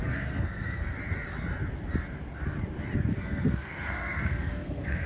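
Crows cawing, a steady run of harsh calls about two a second.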